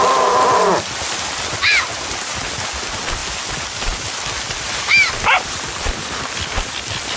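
Animal calls: a loud drawn-out pitched call that ends about a second in, then a few short high calls scattered through the rest.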